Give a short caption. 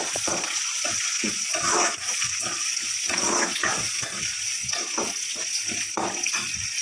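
Onions, curry leaves and fresh tomato pieces sizzling in hot oil in a metal kadai, stirred with a metal spoon that scrapes and knocks against the pan.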